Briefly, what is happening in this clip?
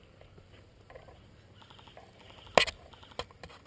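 A helmet-mounted camera scraping and bumping against a plywood bunker wall, with scattered sharp knocks and clicks.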